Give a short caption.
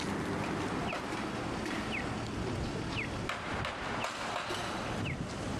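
City street and construction-site noise: a steady traffic rumble.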